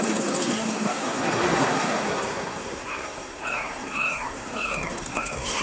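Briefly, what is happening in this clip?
Ocean surf washing over a rocky shore, swelling and easing.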